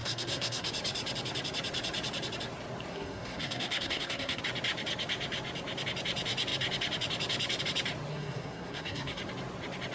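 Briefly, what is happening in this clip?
Sakura brush pen scrubbing quickly back and forth on sketch paper as it fills in a solid black area, in three runs of rapid strokes with short pauses between.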